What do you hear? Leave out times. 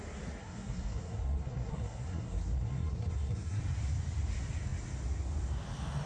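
Aircraft engines of an airplane running at the airport.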